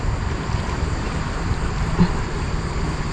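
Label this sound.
outdoor ambience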